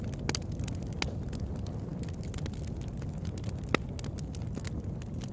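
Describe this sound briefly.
Crackling noise bed of a subliminal track: a steady low rumble under irregular sharp pops and crackles, a few louder than the rest.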